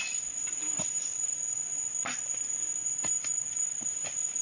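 A steady, high-pitched drone of insects, with a few scattered sharp clicks and knocks, the strongest a little over two seconds in.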